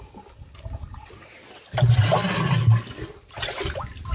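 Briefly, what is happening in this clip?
Milky fertiliser-and-pesticide drench mixture poured from a plastic bucket through the mesh strainer into a knapsack sprayer tank, splashing as the tank fills.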